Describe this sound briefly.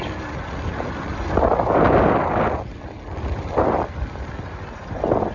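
Motorcycle ride: wind rushing over the microphone over the running engine, swelling in gusts several times.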